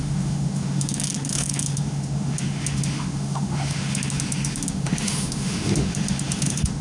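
Fishing reel ticking and rattling in short runs as a hooked walleye is played and reeled in, over a steady low hum. One sharp knock about six and a half seconds in.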